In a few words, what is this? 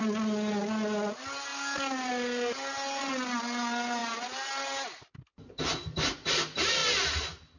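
multi-tool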